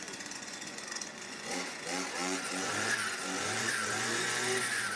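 Petrol brush cutter engine running, then revved up about one and a half seconds in. It is held high with the pitch rising and falling, and eases off near the end.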